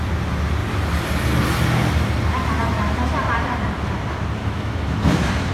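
Steady low background rumble, with faint distant voices and one short sharp noise about five seconds in.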